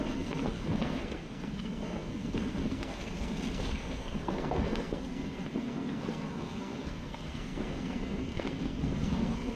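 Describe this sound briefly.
Trek Fuel EX 9.8 full-suspension mountain bike being ridden down a rough trail, with frequent clicks and knocks from the bike rattling over the ground and steady tyre noise. Wind buffets the action-camera microphone.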